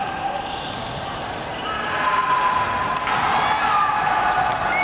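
Indoor basketball game play: the ball bouncing and sneakers squeaking on the wooden court, with players' voices calling out.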